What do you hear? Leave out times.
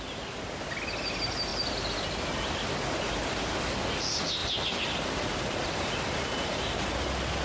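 Outdoor ambience of a steady high hiss with scattered short bird chirps and trills.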